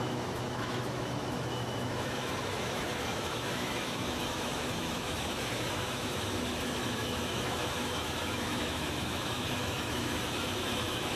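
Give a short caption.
Steady rumble of a diesel-hauled passenger train at a station platform as its coaches begin to roll away.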